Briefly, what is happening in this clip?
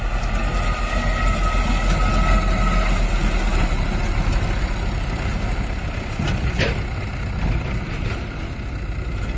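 Mahindra 575 tractor's diesel engine running steadily as it pulls a trailer over rough ground.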